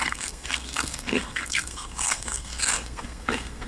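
Close-up chewing of crispy Popeyes fried chicken: a run of irregular crunches from the breaded skin, the loudest pair a little past the middle.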